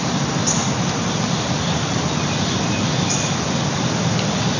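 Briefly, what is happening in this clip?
Steady, high-pitched chorus of insects, with a few faint scattered clicks.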